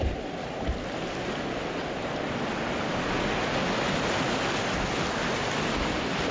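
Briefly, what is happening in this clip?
Whitewater rapids rushing close by.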